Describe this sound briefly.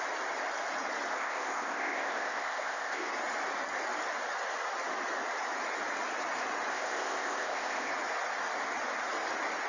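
Heavy rain falling on grass and leaves, a steady hiss with no let-up.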